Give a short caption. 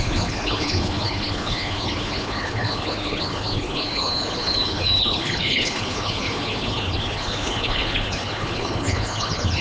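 Outdoor ambience of several small birds chirping and trilling throughout, over a steady low background hum.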